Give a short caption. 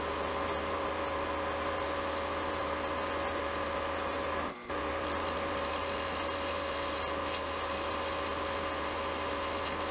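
Milling machine running with a boring head taking light passes inside the bore of a sand-cast carburettor scoop: a steady motor hum with a constant tone.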